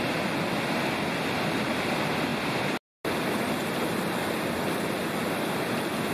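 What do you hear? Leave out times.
Rushing whitewater of the Schüss river and its cascades in a rocky gorge, a loud, steady water noise.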